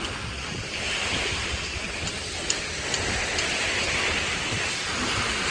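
Small waves washing onto a sandy beach, with two surges of surf a few seconds apart, and wind rumbling on the microphone.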